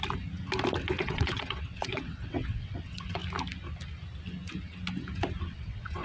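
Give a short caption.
Water sloshing and splashing around a small wooden outrigger canoe, with irregular light knocks and clicks throughout.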